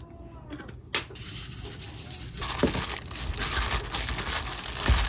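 Crinkling and rustling of something crinkly being handled, with a sharp click about a second in and a low thump near the end.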